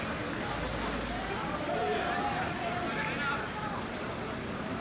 Sevilla, Provinz Sevilla, Spanien - Sevilla - street marathon
On the Calle Parlamento de Andalucia. The sound of the bells of the Macarena Church and hundrets of feets running at a city marathon.
international city sounds - topographic field recordings and social ambiences
Sevilla, Spain, October 2016